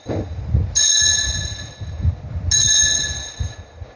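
Altar bell rung twice at the elevation of the consecrated host, the rings about a second and three-quarters apart, each a high, clear ring that fades slowly.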